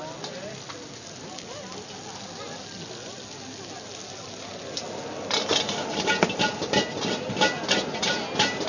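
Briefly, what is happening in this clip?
Metal spatula and ladle clattering and scraping rapidly against a wok as shredded cabbage and chicken are stir-fried over high heat, with hot oil sizzling.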